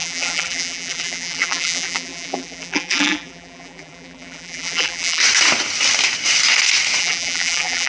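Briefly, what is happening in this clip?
Bubble wrap crinkling and rustling in irregular bursts as a bubble-wrapped package is handled and unwrapped.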